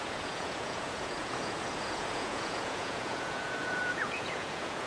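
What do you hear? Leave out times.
Steady rush of falling water from a waterfall.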